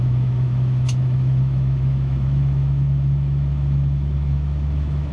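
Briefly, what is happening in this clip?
Boeing 777 turbofan engine starting.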